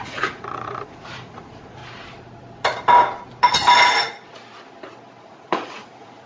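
Dishes and cutlery clinking: a fork and ceramic plate knocking together in a few sharp clicks, with a louder cluster of ringing clinks about two and a half to three and a half seconds in and one more click near the end.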